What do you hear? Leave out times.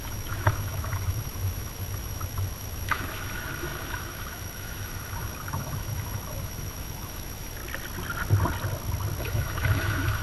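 A kayak being paddled.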